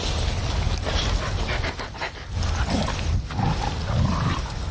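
A pack of dogs playing close up, panting and scuffling, with a few short throaty noises in the second half.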